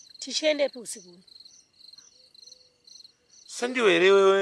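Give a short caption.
Crickets chirping steadily in a high, pulsing trill.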